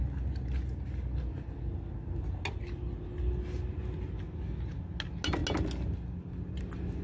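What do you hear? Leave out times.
Eating sounds: scattered light clicks and taps of a fork on plates and chewing.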